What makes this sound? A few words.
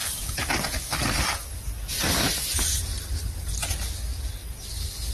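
rustling leaves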